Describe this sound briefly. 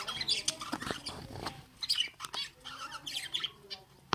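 Zebra finches calling in short, high chirps and beeps, with wing flutters.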